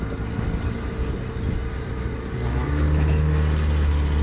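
A boat engine running steadily, becoming clearly louder about three seconds in as it is throttled up.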